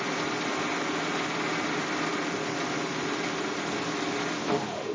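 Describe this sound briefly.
Benchtop metal lathe running steadily while a pen blank is turned.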